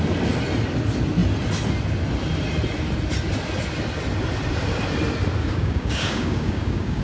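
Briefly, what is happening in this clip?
Double-stack container cars of an intermodal freight train rolling past at speed: a steady rumble of wheels on the rails, with a few sharp clicks now and then.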